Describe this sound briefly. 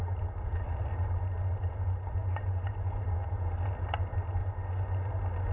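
Bicycle rolling over a concrete sidewalk, heard through a handlebar-mounted GoPro Hero 4: a steady low rumble of road vibration and wind, with scattered sharp clicks and knocks from bumps and sidewalk joints.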